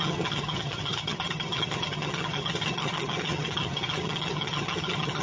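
A Factory Five Mark III Cobra replica's Ford V8 idling steadily with a fast, even pulsing rumble, just after being started.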